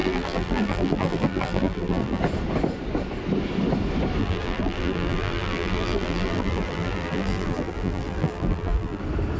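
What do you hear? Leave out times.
Passenger train coach running at speed: a steady rumble of wheels on the track, with a constant clatter of wheel clicks over the rail joints.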